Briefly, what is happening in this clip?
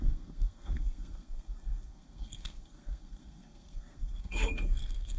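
Fishing reel and rod handling noise as a small catfish is reeled to the side of an aluminium jon boat.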